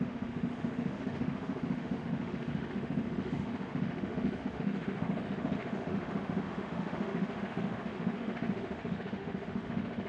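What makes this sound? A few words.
ship engine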